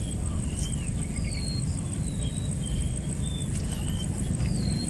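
Open-air ambience: a steady low rumble under short, high bird chirps coming about twice a second. A faint steady high whine runs behind them.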